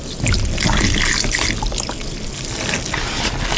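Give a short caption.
Water poured and trickling onto kitchen sponges in a plastic tub.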